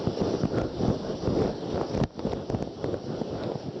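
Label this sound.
crackling noise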